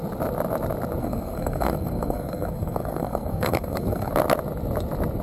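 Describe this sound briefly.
Steady rushing road and wind noise from riding a bicycle on a wet road in the rain, with scattered small knocks and bumps.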